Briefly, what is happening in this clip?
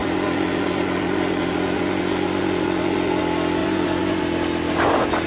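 ATV engine running steadily.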